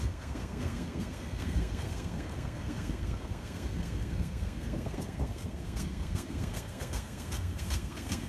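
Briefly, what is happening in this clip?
Norfolk Southern freight train cars rolling past in a steady low rumble, with the clickety-clack of wheels over rail joints.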